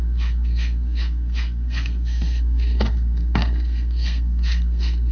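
Small round ink applicator dabbed and rubbed over kraft cardstock to blend Distress Oxide ink: soft scratchy strokes at about three or four a second, with two sharper taps a little after two and a half seconds in. A steady low hum runs underneath.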